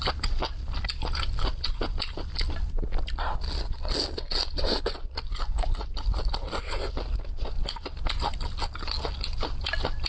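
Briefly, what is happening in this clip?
Close-miked eating: crisp crunching bites into a breaded fried strip and wet chewing.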